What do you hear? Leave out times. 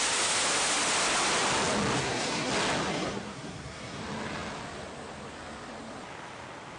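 F/A-18 fighter jet engines at full power for a catapult launch, a loud, steady rush of noise.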